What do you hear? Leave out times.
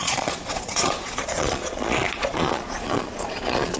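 Close-miked crunching of white, snow-like ice being bitten and chewed. It is a dense, unbroken run of crisp crackling crunches.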